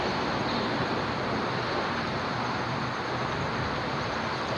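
Steady rumble of road traffic on the highway bridge overhead, heard from underneath the deck.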